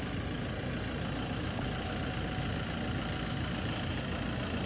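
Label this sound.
bird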